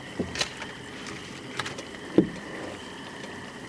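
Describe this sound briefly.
Hot oil sizzling steadily in a frying pan of battered fish and pickles being deep-fried, with scattered clicks and knocks of plates and utensils being handled.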